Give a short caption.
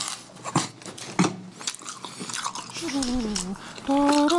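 A man humming a tune with his mouth closed, in long held notes that step up and down.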